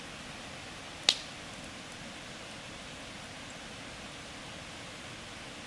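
Wood fire burning with a steady hiss, and one sharp, loud pop from the burning logs about a second in.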